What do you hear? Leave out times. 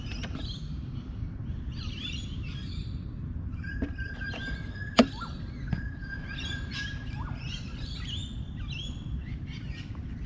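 Birds chirping and calling over a steady low outdoor rumble.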